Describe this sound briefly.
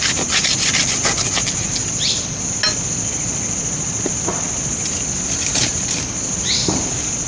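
A steady high-pitched insect drone, with scattered scrapes and sharp clicks of a large hand knife digging and scraping soil around a yam tuber.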